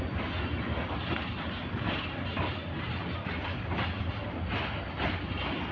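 Passenger train rolling slowly, heard from the open door of a coach: a steady rumble of wheels on track, with sharp clacks about every second as the wheels cross rail joints.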